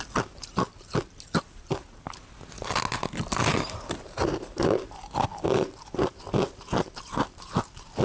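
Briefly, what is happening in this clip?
Close-miked biting and chewing of hard crushed ice: a steady run of rapid, crackling crunches.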